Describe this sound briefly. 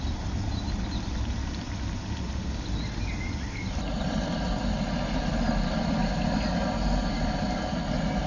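Potato sticks deep-frying in a pan of hot oil, the oil bubbling and sizzling steadily over a low steady rumble.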